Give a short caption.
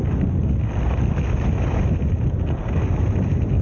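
Heavy, steady wind rushing over the microphone of a camera carried by a skier gliding fast down a groomed piste, with the hiss of the skis running over the snow underneath.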